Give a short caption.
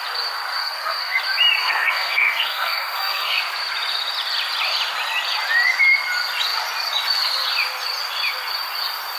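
Steady cricket-like insect trilling, with scattered short chirping calls over it.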